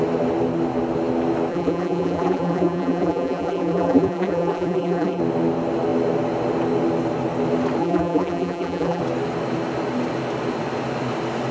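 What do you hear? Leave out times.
Airliner's engines heard from inside the cabin while the plane taxis before take-off: a steady drone with a hum of several even tones.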